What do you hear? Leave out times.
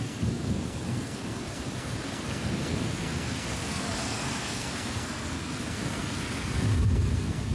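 Thunderstorm: a heavy downpour of rain pouring steadily, with thunder rumbling low several times.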